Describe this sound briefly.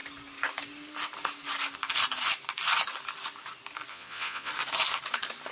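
Cardboard shipping box being torn open by hand.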